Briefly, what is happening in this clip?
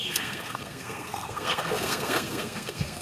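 Water splashing and sloshing as macaques swim in a pool.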